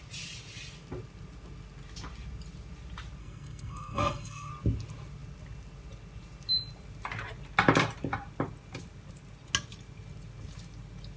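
Butter melting in a stainless steel saucepan, with faint sizzling and scattered small pops. Starting about eight seconds in, a plastic spoon knocks and scrapes against the pan as the butter is stirred.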